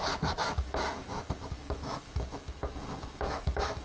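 Fingertips rubbing soft pastel into paper: a quick run of short scratchy strokes for about the first second, then a few separate light scrapes and taps.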